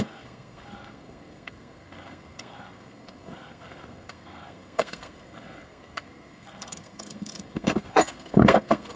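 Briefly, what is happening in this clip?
Scattered light metal clinks and taps on a steel ammo can.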